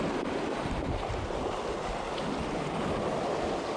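Small waves washing onto a sandy beach, with wind buffeting the microphone. A brief knock sounds about half a second in.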